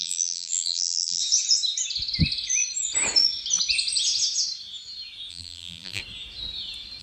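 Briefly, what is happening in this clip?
Many small birds chirping and singing in a dense, continuous high chatter, with a few faint, short knocks scattered through it.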